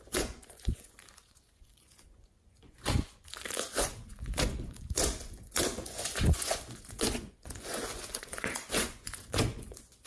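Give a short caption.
Thick slime speckled with coloured bits being squeezed, pressed and stretched by hand, giving a dense run of sticky clicks and small pops as it pulls apart and trapped air is pressed out.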